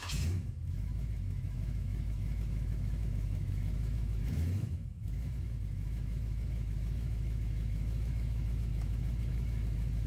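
Chevy 350 small-block V8 starting through open headers with no mufflers, catching at once on the initial timing set with the MSD distributor's magnetic pickup. It revs up just after catching, is revved again about four and a half seconds in, then runs steadily.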